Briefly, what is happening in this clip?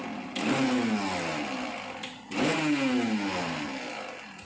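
Kenstar mixer grinder motor pulsed on and off, jar holding curd and sugar.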